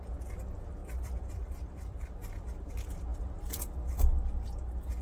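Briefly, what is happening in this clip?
Prairie dogs chewing pieces of kabocha squash: a steady run of small, crisp clicks of teeth through the firm flesh, over a low steady hum.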